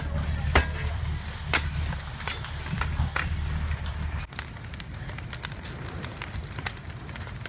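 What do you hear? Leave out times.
A burning house crackling and popping.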